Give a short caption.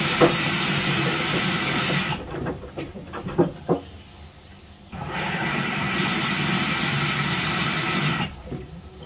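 Samsung WW75TA046TE front-loading washing machine on a quick wash.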